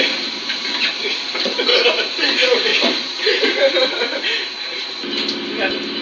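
Men laughing while several people walk on a heavy-duty Noramco treadmill, with irregular knocks and clicks from feet on the belt and deck. A steady low hum comes in about five seconds in.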